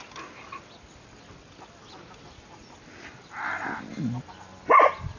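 A German Shepherd barking once, short and loud, near the end, after a few faint scattered sounds and a softer noise a second earlier.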